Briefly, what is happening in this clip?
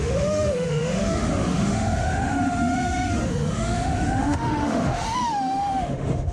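An FPV racing quadcopter's brushless motors running hard, their whine constantly rising and falling in pitch as the throttle is worked through the turns.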